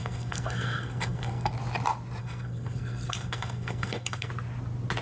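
Small hard objects being handled: scattered light clicks and taps, a couple a little sharper, over a steady low electrical hum.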